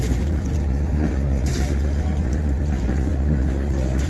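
A boat engine idling with a steady low hum, with a few brief gusts of wind on the microphone.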